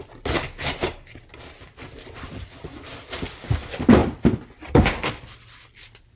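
Cardboard shipping box torn open and plastic bubble-wrap packing rustling and crinkling as it is pulled out and tossed aside, with two sharp thumps about three and a half and four and a half seconds in.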